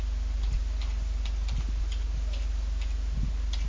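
Computer keyboard keys being typed, about ten short, irregular clicks as a word is entered, over a steady low hum.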